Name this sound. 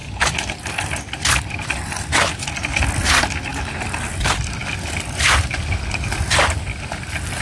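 wind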